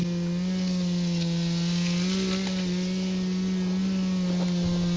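A small engine running steadily at one even pitch, loud at first, then dropping off sharply under half a second in and carrying on much fainter.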